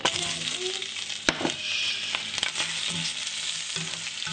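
Vegetables sizzling in a hot cast iron skillet, with sharp clicks from metal tongs against the pan as they are turned, several times.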